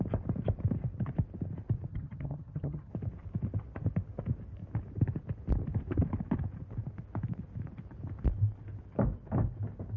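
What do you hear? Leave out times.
Horse galloping: fast, rhythmic hoofbeats on open ground, dull and muffled on an old film soundtrack.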